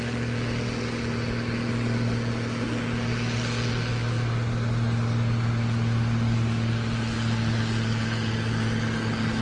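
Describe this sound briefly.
Case IH 1455 tractor's diesel engine running flat out under heavy load while it pulls a weight-transfer sledge.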